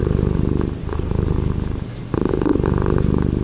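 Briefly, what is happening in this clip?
Domestic cat purring close to the microphone: a steady low rumble that swells and fades with each breath.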